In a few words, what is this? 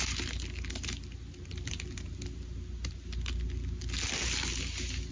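plastic wrap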